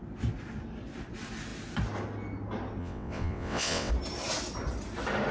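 A few sharp clicks and knocks of hand tools being handled, the loudest just before three and a half seconds in, followed by a brief scraping rustle.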